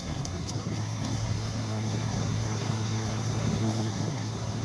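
Steady road noise of a car driving at speed, heard from inside the cabin: engine and tyres with a low, even drone.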